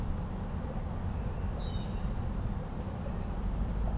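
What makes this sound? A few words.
birds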